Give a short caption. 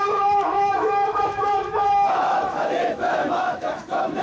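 Large crowd of protest marchers chanting slogans in unison, loud and rhythmic.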